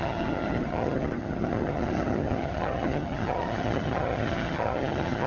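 Keikyu 2100 series electric train accelerating under full power, from inside the car. The Siemens GTO VVVF inverter and traction motors whine over steady wheel and rail running noise.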